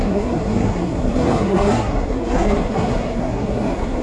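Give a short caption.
Running noise inside a Moscow metro 81-760 'Oka' car moving between stations: a steady rumble of the wheels on the rails, with irregular clicking from the wheels.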